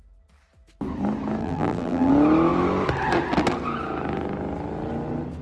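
An autocross car's engine revving hard with rising pitch as it slides around the cones, tyres squealing, with a few sharp cracks near the middle. It starts suddenly about half a second in, after near silence.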